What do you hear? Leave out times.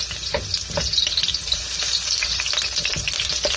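Sliced red onions frying in hot oil in a carbon steel wok.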